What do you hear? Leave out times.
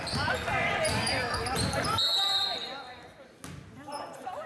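A basketball bouncing on a hardwood gym floor during play, amid indistinct voices of players and spectators echoing in the gym.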